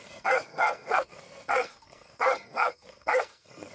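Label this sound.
dog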